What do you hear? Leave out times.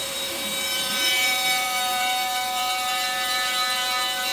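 CNC router spindle whining steadily as its cutter faces the top of a redwood board, with a rasping wood-cutting noise under the whine.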